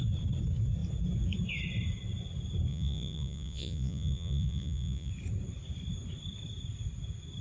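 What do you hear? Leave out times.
Forest ambience: a steady, high insect drone runs throughout over a low rumble.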